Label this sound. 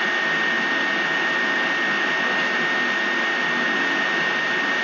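room noise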